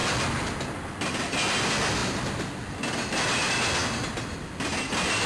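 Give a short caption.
Double-stack container train's wheels banging across a railroad diamond crossing.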